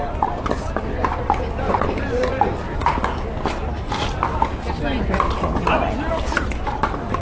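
Irregular sharp pops of pickleballs being struck by paddles and bouncing on the surrounding courts, over a murmur of voices.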